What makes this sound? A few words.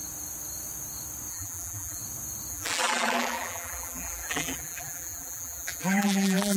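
rifle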